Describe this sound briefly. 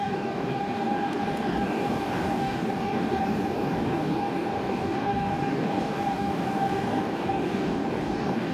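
A Pendolino electric train running into a station at low speed: a steady electric whine over rolling rumble.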